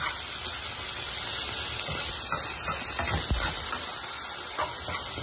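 Cabbage and codfish sizzling in a frying pan over a steady hiss, while a metal utensil stirs and scrapes through them, clicking against the pan at irregular moments.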